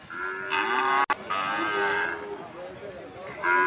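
Cattle mooing: one long moo about a second in, and another starting near the end. A single sharp click cuts through the first moo.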